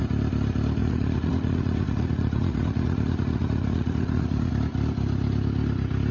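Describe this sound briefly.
Turbocharged 2008 Suzuki GSX-R1000 inline-four engine idling steadily at about 1,300 rpm just after starting. It is still cold and in the ECU's warm-up phase, running on a standalone MaxxECU tuned for E85.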